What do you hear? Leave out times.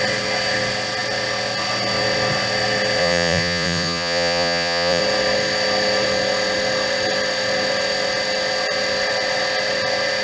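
Metal lathe running, its cutting tool turning a metal shaft and peeling off a long stringy chip: a steady machine whine with a high ringing tone from the cut.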